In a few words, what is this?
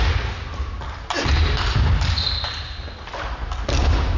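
table tennis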